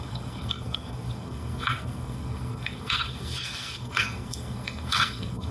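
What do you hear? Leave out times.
Soldering iron and copper desoldering braid working the solder joints of a capacitor on an old circuit board.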